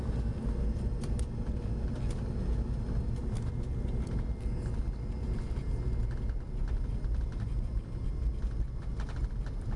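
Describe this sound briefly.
Aircraft cabin noise heard from a window seat: a steady, low rumble of engines and airflow.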